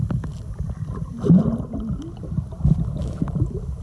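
Lake water heard from below the surface, muffled and dull: a low rumbling slosh with small gurgles and bubbles, and one louder gurgling burst about one and a half seconds in.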